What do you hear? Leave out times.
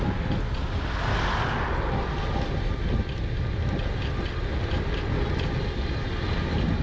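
Wind buffeting the microphone of a GoPro Hero 8 on a moving e-bike, a steady low rumble with scattered rattles and knocks from the bike riding over the road.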